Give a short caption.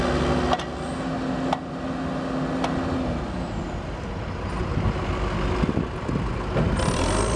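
John Deere 310SE backhoe loader's turbocharged four-cylinder diesel engine running, its note rising and falling as the loader and backhoe hydraulics are worked.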